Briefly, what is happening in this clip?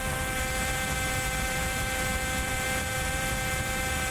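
Electric motor and pusher propeller of an AXN Floater-Jet RC foam plane whining at a steady, constant pitch in cruising flight, heard close up from the onboard camera, with wind rush on the microphone underneath.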